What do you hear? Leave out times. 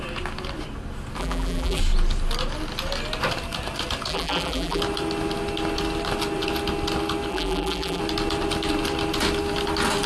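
Computer keyboard typing and mouse clicks throughout.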